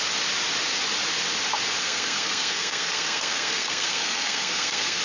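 Waterfall rushing steadily, with a few faint light clicks.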